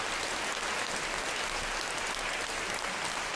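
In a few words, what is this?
audience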